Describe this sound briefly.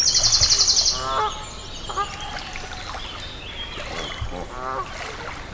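Geese honking.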